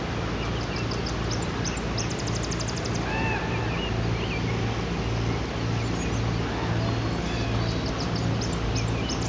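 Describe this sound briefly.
Birds calling in the early-morning boreal forest.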